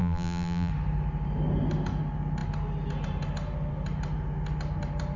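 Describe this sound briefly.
Small plastic clicks of the Dell P2419H monitor's on-screen-menu buttons being pressed repeatedly, irregularly and sometimes several in quick succession, over a steady low hum.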